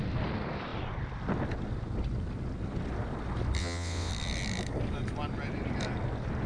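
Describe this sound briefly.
Wind buffeting the microphone over the steady running of a small boat's engine at trolling speed, with water washing against the hull.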